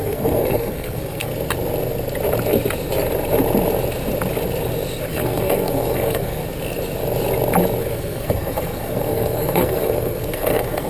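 Steady low rumble of a small fishing boat at sea, with a few sharp clicks scattered through it.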